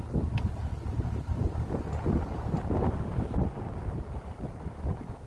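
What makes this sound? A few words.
wind noise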